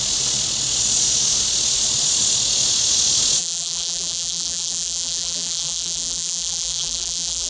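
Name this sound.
cicada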